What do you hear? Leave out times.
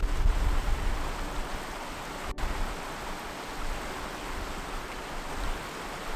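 Small mountain stream rushing and splashing over rocks in shallow cascades, a steady rush of water.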